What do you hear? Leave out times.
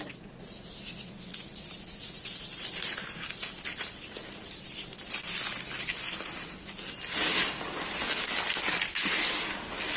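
Soft reformed gym chalk crushed between the fingers in a bed of chalk powder: dry crumbling and crunching.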